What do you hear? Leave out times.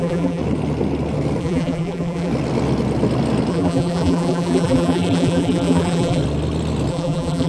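Dodge Hellcat's supercharged V8 running at a steady low drone, with no revving.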